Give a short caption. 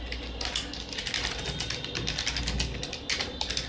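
Computer keyboard typing.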